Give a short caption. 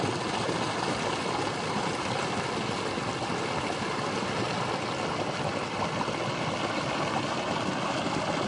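Small spring-fed creek running and splashing over grass and low spills, a steady, even flow of water.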